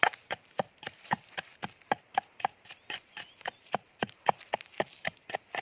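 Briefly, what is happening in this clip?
Wooden pestle pounding ingredients in a metal bowl.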